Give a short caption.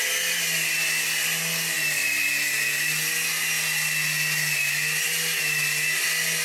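Night Hunter mini coaxial RC helicopter in flight: the high whine of its small electric motors and the buzz of its two rotors, the pitch wavering gently up and down.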